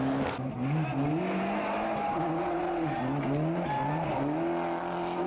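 Rally car engine revving hard at speed, its pitch climbing and dropping over and over as it shifts gears and lifts between corners.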